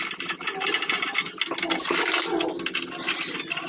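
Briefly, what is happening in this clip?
Screwdriver working the screws on a panelboard's front cover, with scattered small clicks and clinks.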